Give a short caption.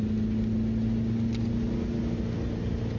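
An engine running steadily: a continuous low droning hum with a slight drift in pitch.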